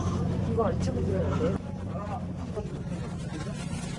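A steady low hum, a little quieter after the first two seconds, with faint voices over it early on.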